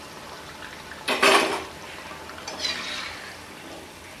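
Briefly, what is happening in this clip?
Oil sizzling steadily in a kadai as fried bondas are lifted out with a slotted steel skimmer.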